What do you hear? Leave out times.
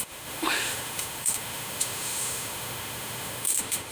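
Hands rummaging through wet mud and stones at a creek bank while feeling for crabs, with a few soft squishes and scattered sharp clicks.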